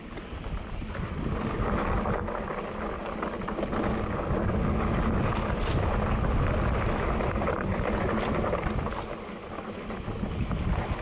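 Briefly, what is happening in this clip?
Wind buffeting the microphone of a Cube Reaction mountain bike rolling fast down a dirt singletrack, with tyre noise on the dirt and scattered rattles and knocks from the bike over bumps.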